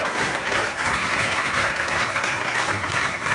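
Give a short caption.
An audience applauding: a dense, steady round of hand clapping.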